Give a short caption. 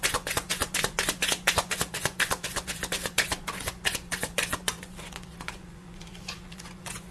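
Tarot deck being shuffled by hand.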